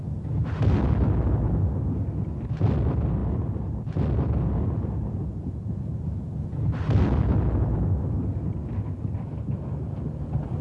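Artillery shells exploding: four heavy blasts, about a half, two and a half, three and a half and six and a half seconds in, each trailing off into a long low rumble that carries on between them.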